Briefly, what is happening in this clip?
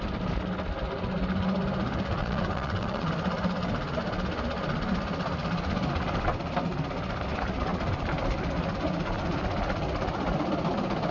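Motorized railcart running along the rails: a loud, steady engine drone mixed with the rumble of its wheels on the track.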